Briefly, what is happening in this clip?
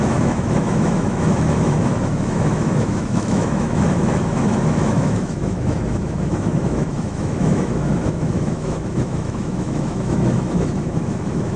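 MAN 16.370 HOCL coach on the move, heard from inside the passenger cabin.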